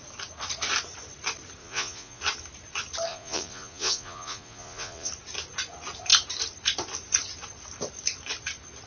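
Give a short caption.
Close-miked chewing of a stuffed green capsicum: wet crunches and mouth clicks at short, irregular intervals. A faint steady high-pitched whine sits under them.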